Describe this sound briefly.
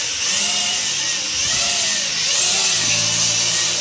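Small foldable quadcopter's four propeller motors whining loudly in flight, the pitch swelling up and down repeatedly as the throttle is worked.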